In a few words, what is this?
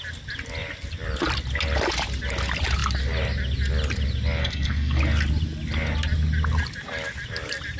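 animal calls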